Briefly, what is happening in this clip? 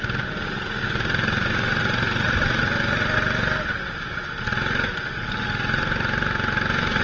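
Go-kart engine running flat out around a track, its note rising and falling with the revs.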